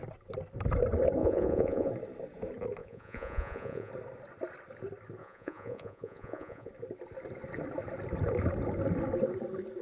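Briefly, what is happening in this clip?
Muffled underwater sound of a swimming pool picked up by a submerged camera.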